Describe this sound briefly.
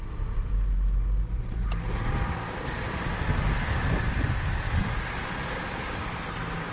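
A vehicle driving slowly: a steady low engine and road rumble with scattered clicks and rattles.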